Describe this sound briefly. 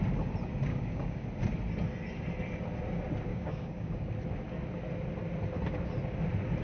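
Steady engine and road noise of a moving vehicle heard from inside the cabin, its tyres running on a wet road.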